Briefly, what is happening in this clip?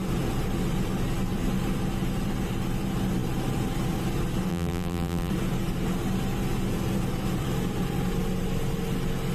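A TRM M6 sugarcane harvester's 200 hp engine and machinery running steadily under load while cutting cane, heard from the operator's cab.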